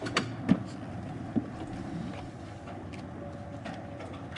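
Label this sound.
roll-up door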